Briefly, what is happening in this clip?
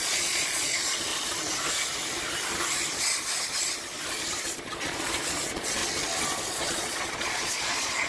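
Sandpaper held against a wooden baseball bat spinning on a belt-driven wood lathe.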